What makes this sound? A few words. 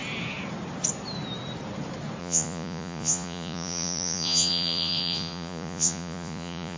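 bird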